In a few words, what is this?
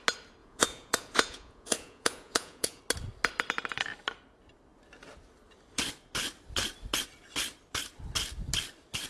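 hammer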